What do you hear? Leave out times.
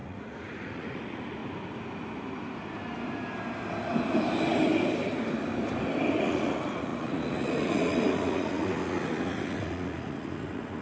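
Alstom Citadis 302 low-floor tram running on street track, its wheels rumbling on the rails.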